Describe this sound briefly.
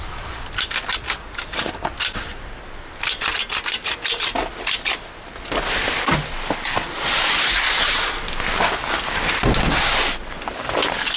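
A long metal-rod bristle brush knocking and scraping around a pickup truck bed: a run of quick clicks and rattles.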